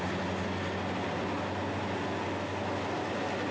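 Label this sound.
freight train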